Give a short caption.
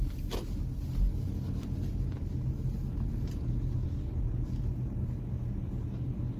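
Car driving slowly, heard from inside the cabin: a steady low rumble of engine and tyre noise.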